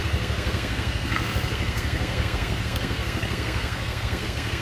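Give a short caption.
Steady low droning hum with an even hiss over it, unchanging throughout, and a few faint ticks.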